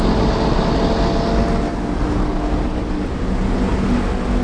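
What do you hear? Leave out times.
A sports-car engine pulling hard at high speed, heard from inside a car's cabin over heavy wind and road roar. After a steady stretch.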